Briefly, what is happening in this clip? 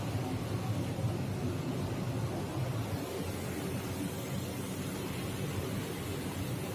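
Angelon double-belt plastic colour sorter and the surrounding recycling machinery running: a loud, steady, even noise with a faint hum underneath.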